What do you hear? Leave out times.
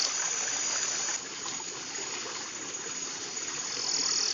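Insects buzzing in a high-pitched drone that drops out and comes back in stretches, over a steady rushing hiss.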